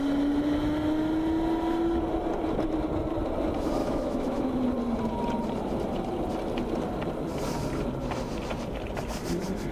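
Go-kart engine running, its pitch rising for about two seconds, then falling and fading as the kart slows after the race-ending flag. A heavy low rumble runs under it throughout.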